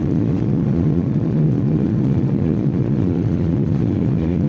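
Cabin noise of a Boeing 737-800 rolling down the runway after landing: a loud, steady low rumble of the engines and the airframe, heard from inside the cabin.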